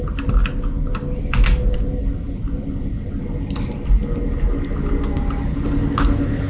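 Scattered clicks of a computer mouse and keyboard keys, irregular and a second or so apart, a few coming in quick pairs, over a low steady hum.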